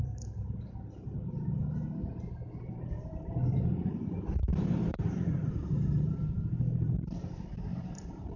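Mercedes-Benz single-deck bus running on the road, heard from inside the passenger saloon: a loud, steady low engine and drivetrain note that steps up and down in pitch, with road noise. There is a sharp knock about four and a half seconds in.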